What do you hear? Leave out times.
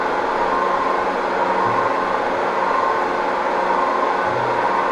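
Metal lathe running steadily on a frequency converter, its headstock gears and spindle turning with the headstock cover off: a steady mechanical whir with a ringing gear note that swells and fades.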